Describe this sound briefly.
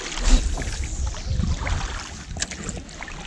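Oars of an inflatable boat being pulled through the water: water swishing and trickling off the blades in uneven strokes, with a few light knocks.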